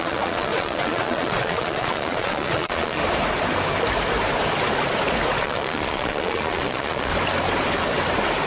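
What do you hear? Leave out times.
Outdoor countryside ambience.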